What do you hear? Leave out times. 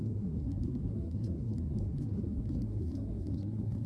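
Cabin noise of a Boeing 737-800 climbing out after takeoff, heard from a window seat over the wing: its CFM56-7B turbofans and the rushing airflow make a steady low rumble that does not change.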